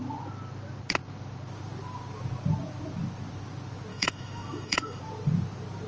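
Computer mouse button clicking three times: one click, then about three seconds later two more clicks less than a second apart. A faint steady low hum runs underneath.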